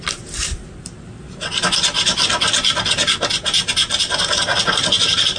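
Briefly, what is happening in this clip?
A scratch-off lottery ticket being scratched with a hand-held scratcher.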